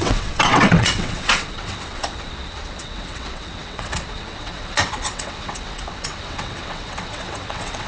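Light clicks and taps of small hand work on small parts and screws: a quick cluster in the first second and a half, then a few single clicks, over a faint steady hum.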